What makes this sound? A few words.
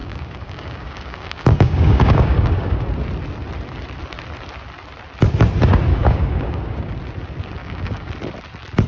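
fireworks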